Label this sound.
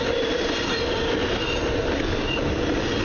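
freight train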